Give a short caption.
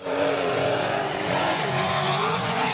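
Racing jet boat's engine running hard at speed, a steady engine note whose pitch wavers slightly up and down.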